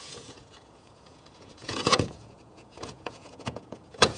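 Hard plastic Toyota Tacoma grille parts being handled and lined up by hand: light rubbing and scattered small clicks, with a sharp click about four seconds in.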